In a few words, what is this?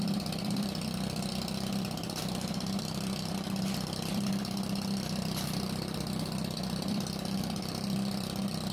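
chainsaw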